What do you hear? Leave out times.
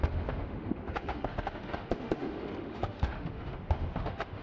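Fireworks display: aerial shells bursting in quick succession with crackling between the bangs.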